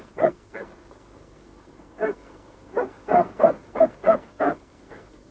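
A dog barking in short, separate barks: a few near the start, then a quick run of about three barks a second, fading to fainter barks near the end.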